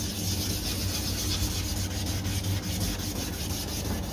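800-grit wet-and-dry sandpaper on a hand sanding block rubbing over a wet plastic headlight lens in quick back-and-forth strokes, a steady scratchy hiss. This grit stage takes out the scratches left by the 400-grit paper.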